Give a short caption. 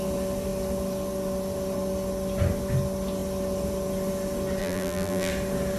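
Electric pottery wheel running with a faint, steady hum while a pot is being trimmed on it.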